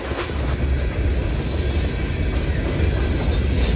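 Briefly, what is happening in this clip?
Freight train's coal hopper cars rolling past close by: a steady low rumble of steel wheels on rail, with clicks over the rail joints.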